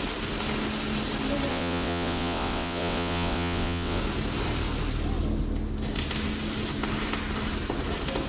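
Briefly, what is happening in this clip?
Gas metal arc (MIG) welding arc giving a steady crackling hiss.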